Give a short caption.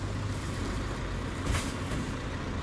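A vehicle engine idling with a steady low hum.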